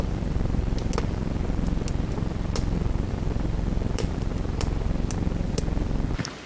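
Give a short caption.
Small wood campfire crackling, with scattered sharp pops.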